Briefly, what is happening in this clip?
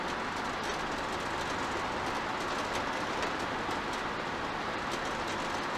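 Road noise inside a moving motorhome's cabin: a steady rumble and hiss of tyres and engine at motorway speed.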